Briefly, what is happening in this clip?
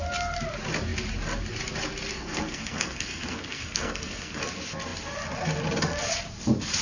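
Scissors cutting a sheet of brown pattern paper: a run of snips along a drawn line, with crisp rustling and crinkling of the paper as it is handled.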